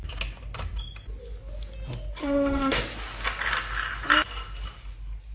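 Light clicks and knocks of small plastic toys being handled on a tile floor, followed by a rustling stretch of about a second and a half past the middle; a child says 'two' about two and a half seconds in.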